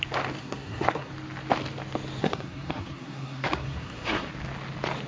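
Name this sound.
footsteps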